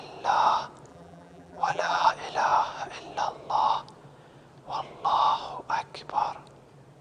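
A man whispering the Arabic tasbihat of prayer, 'Subhanallah walhamdulillah wa la ilaha illallah wallahu akbar', in three quiet runs with short pauses between them.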